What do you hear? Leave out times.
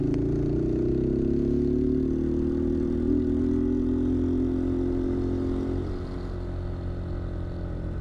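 Honda 160 motorcycle's single-cylinder engine under way, its revs climbing and dropping again and again as the bike accelerates and shifts.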